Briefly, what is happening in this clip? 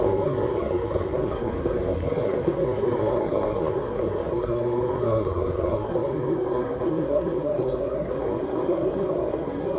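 Steady engine and road noise from riding in slow city traffic, with no marked revving or impacts.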